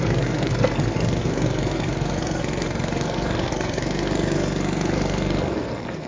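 Small engine of a motorized railcart running steadily as the cart rolls along the track, then dying away near the end as the cart slows to a stop.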